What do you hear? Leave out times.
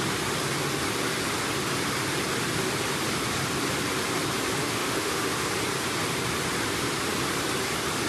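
Heavy rain falling in a steady hiss.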